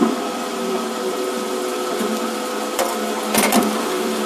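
Metal saw parts knocking against a steel basin of cleaning oil: one sharp click about three seconds in, then a short clatter just after, over a steady hum.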